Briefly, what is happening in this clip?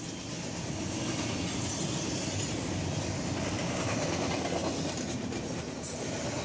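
Double-stack intermodal well cars rolling past close by, their steel wheels on the rails making a steady, loud running noise.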